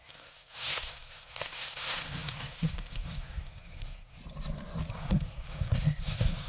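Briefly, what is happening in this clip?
Close rustling and crinkling of tarp fabric and dry oak leaves, with low bumps of handling noise, as the camera is moved in under a tarp shelter.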